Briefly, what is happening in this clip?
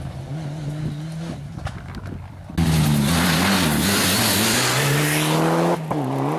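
Mitsubishi Lancer Evolution rally car's turbocharged four-cylinder engine revving hard past at close range, its pitch climbing and dropping again and again through gear changes. The sound comes in several separate passes, cut off abruptly between them.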